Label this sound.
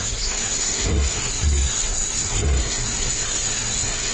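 peccary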